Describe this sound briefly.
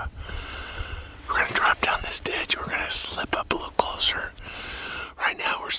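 A man whispering close to the microphone, in short phrases with pauses, over a steady low rumble.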